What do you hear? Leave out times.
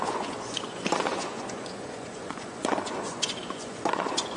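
Tennis ball struck by rackets in a baseline rally on a hard court.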